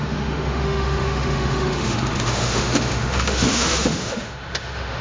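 A motor vehicle running with a steady low hum, with a rush of road noise swelling in the middle and fading before the end, and a few light clicks.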